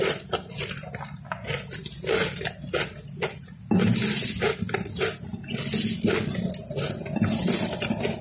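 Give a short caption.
Fingers mixing rice and curry by hand on a glass plate: irregular wet squishing and crackly ticks of food and fingertips against the glass.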